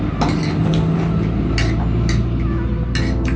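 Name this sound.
cutlery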